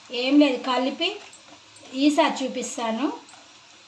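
A woman's voice speaking in two short phrases that the transcript did not catch. Between them there are faint cooking sounds from the pan of syrup-coated fried sweets.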